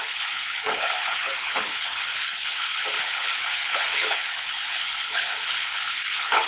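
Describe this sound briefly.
Chopped vegetables (cauliflower, tondli, potato and peas) sizzling in hot oil and ghee as they are stirred in a pan, the spatula scraping and knocking against the pan now and then.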